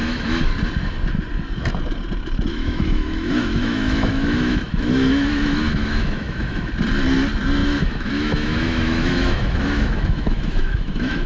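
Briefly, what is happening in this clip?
Enduro dirt bike engine revving up and falling back again and again.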